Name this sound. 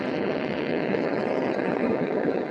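gas torch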